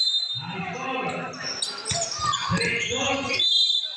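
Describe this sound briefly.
A basketball bouncing on a hardwood-style court during play, with players and spectators talking and shouting, echoing in a large hall.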